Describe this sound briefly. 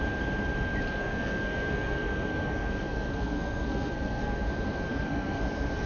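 Steady aircraft cabin noise on approach: a deep rumble of engines and airflow with a thin high whine held throughout.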